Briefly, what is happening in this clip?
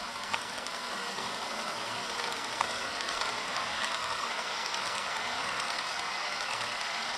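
HO scale model freight train rolling past on its track: a steady whirring rattle of small wheels on the rails.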